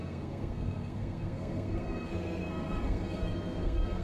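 Jet airliner engines running: a steady whine of several high tones over a low rumble.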